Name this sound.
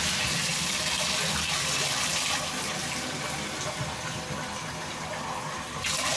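running water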